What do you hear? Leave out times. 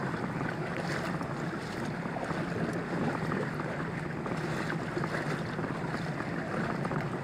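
Floodwater sloshing and splashing steadily as someone wades through a flooded street, a continuous irregular churning of water.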